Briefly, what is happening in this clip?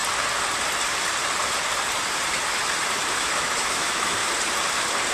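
Heavy monsoon rain falling steadily.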